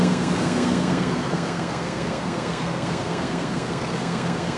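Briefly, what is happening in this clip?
Steady rush of wind and water from the boats' wakes.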